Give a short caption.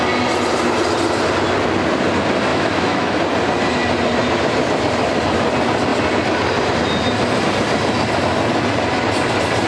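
Freight cars of a long mixed freight train (tank cars, covered hoppers, boxcars) rolling past close by: a steady rumble and clatter of steel wheels on rail.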